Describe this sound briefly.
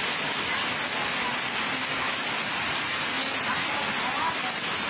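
Heavy rain falling steadily on a flooded road and wet concrete, a constant even hiss.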